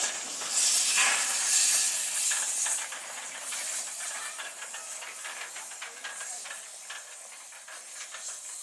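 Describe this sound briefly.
Steam locomotive standing still and hissing steam.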